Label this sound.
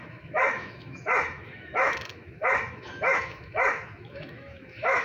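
animal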